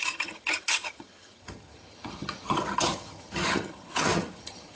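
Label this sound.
lathe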